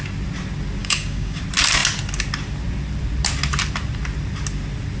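Piping bag squeezed to pipe icing: a few faint, scattered crackles and clicks, the loudest about two seconds in, over a low steady hum.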